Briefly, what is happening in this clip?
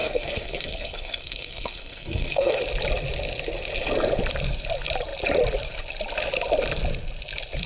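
Water sloshing and bubbling around an action camera held underwater near the surface, in irregular swells.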